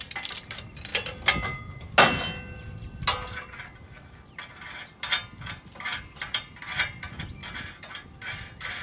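Steel wrench clicking and clinking on nuts and bolts of a steel tractor brush guard as jam nuts are run onto the guard's tension bolts. A couple of ringing metal clinks come about one and two seconds in, then a run of quick clicks, several a second.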